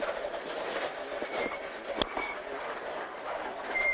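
Cabin noise inside a moving rally car: road and drivetrain noise with steady rattling of the stripped interior, a few brief squeaks, and one sharp click a little under two and a half seconds in.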